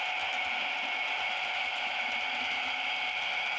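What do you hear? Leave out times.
Hornby Class 66 model locomotive running along the track, giving a steady mechanical whir from its motor and gears.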